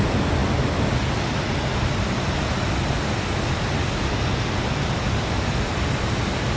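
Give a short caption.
A steady, loud rushing noise, even across the whole range from deep to hissing. The upper hiss changes slightly in tone a few times.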